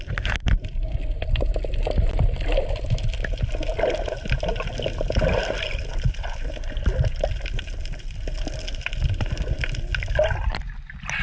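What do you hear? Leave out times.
Seawater splashing and gurgling around a swimmer at the surface.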